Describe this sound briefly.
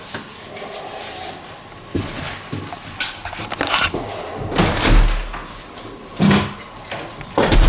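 Scattered knocks and clicks of handling.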